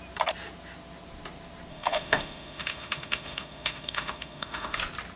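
Two sharp double clicks, about a second and a half apart, then light, uneven typing on a computer keyboard.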